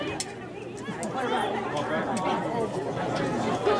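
Several people chatting at once, their voices overlapping into an indistinct babble with no clear words, among spectators at a soccer game.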